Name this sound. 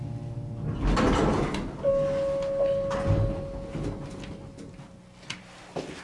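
elevator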